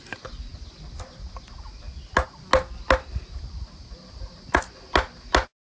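Wooden mallet striking a chisel driven into a wooden plough body, cutting a mortise hole: two runs of three sharp knocks, about a third of a second apart, over a faint steady high hiss.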